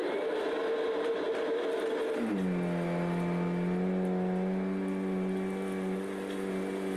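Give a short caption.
Kirby upright vacuum cleaner switched on: its motor starts suddenly.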